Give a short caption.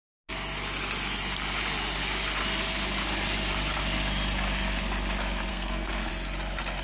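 Car engine idling steadily at constant revs, with a hiss of noise over it.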